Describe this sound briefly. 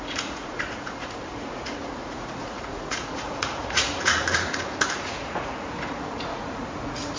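Metal parts and hand tools clinking and clicking as an alternator is fitted to its mounting bracket on the engine.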